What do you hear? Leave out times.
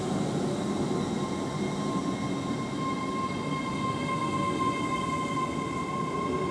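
Great Western Railway Class 800 ten-car train accelerating away from the platform: a rumble of wheels on rail under a steady high hum from the traction equipment, with a whine that climbs in pitch as the train gathers speed. It grows louder as the carriages pass.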